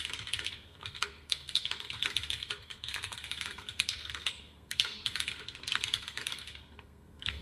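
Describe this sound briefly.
Continuous fast typing on a Synovia mechanical keyboard with Hyperglide Cherry MX Black linear switches lubed with Tribosys 3204, a stainless steel plate and GMK Space Cadet keycaps: a dense stream of key clacks.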